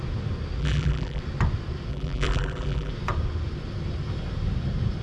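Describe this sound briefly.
Steady low hum of the robot cell with a few faint clicks.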